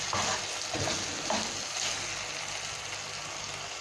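Beef mince sizzling steadily as it is dry-fried (bhuna) uncovered on medium flame in a nonstick pan, cooking off its excess water. A spatula scrapes and turns it a few times in the first two seconds.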